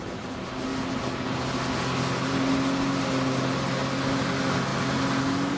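Engine of the towing watercraft running steadily at speed, a steady hum that swells about half a second in, over the rush of its wake and wind on the microphone.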